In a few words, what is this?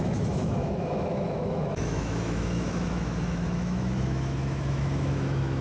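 road traffic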